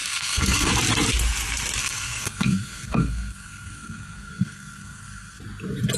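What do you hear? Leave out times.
Plant-based steak sizzling as it sears in hot, bubbling fat in a frying pan, with scattered sharp crackles.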